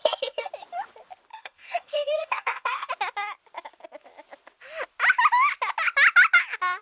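A small child giggling and laughing in quick, choppy runs, in about three bouts with short pauses between.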